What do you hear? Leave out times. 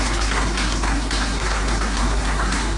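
Audience applauding: many hands clapping in a dense, even patter, over a steady low hum.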